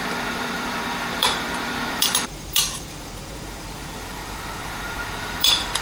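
A handful of short, sharp light clicks of a metal spoon touching a metal muffin pan while blueberries are set onto batter, against a near-silent background.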